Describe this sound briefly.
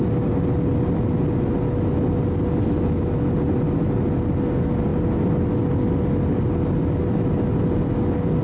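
Airbus A321 cabin noise on approach: a loud, steady rush of airflow and jet engine noise, with a steady droning hum through it.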